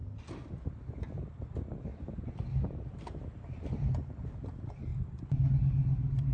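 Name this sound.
gas pump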